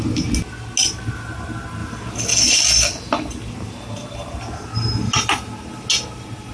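Light clicks and taps of a metal spatula and knife against a wooden rolling board, with a brief scrape about two and a half seconds in, as stacked thin samosa pastry sheets are trimmed square.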